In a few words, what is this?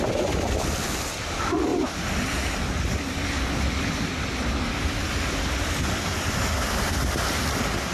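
waves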